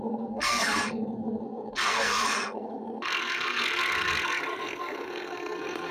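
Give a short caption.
Radio-controlled model excavator and bulldozer working: a steady motor hum with about five short bursts of higher whirring, some falling in pitch as the motors wind down.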